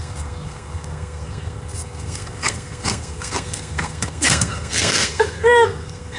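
A plastic hula hoop slipping off the hips and dropping to the ground, with a few light knocks, the loudest about four seconds in. A brief vocal sound follows soon after.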